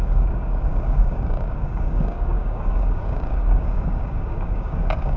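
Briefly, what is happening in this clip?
Car driving slowly over a rough dirt and gravel road, heard from inside the cabin: a steady rumble of engine and tyres, with a few sharp clicks and knocks from stones and the bumpy surface.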